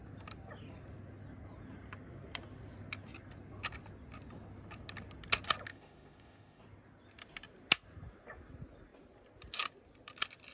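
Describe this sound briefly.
Irregular clicks and taps from a toy ambulance model being handled, its parts clicking against fingers and each other, with a few sharper knocks.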